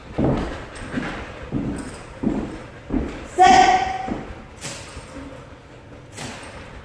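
Footsteps and a dog's claws tapping on a hardwood floor as a person and a leashed dog move across a large room: a scatter of short sharp knocks and taps.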